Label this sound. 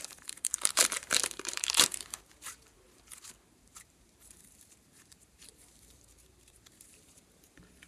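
plastic bag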